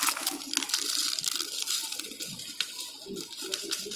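Loose crushed-brick potting mix pouring from a plastic bowl into a small clay pot: a gritty, crackling patter of small pieces that sets in sharply and thins out over the next few seconds.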